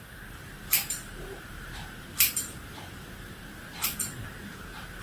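Haircutting scissors snipping through long hair: five crisp snips, about a second and a half apart.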